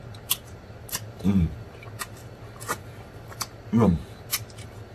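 Close-miked mouth sounds of a person eating sauce-covered corn on the cob: wet lip smacks and mouth clicks scattered throughout, with two short falling hums of enjoyment, about one and a half seconds in and again about four seconds in.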